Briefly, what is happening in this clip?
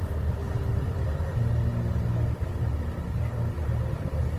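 Steady low drone of sand-pumping machinery running.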